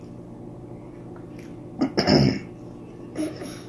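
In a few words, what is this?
throat clearing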